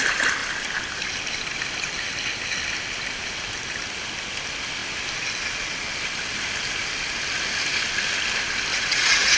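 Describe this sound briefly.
Flowing river water rushing past a kayak, with paddle splashes.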